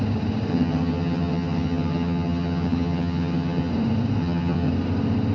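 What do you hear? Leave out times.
Cabin of a 2015 Gillig Advantage low-floor bus under way: its Cummins ISL9 diesel runs steadily under road noise.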